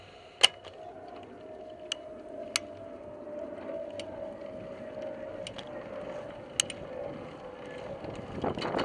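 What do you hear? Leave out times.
Ride noise from wheels rolling over asphalt: a rough steady rumble with sharp clicks and knocks from cracks and bumps, and wind on the microphone.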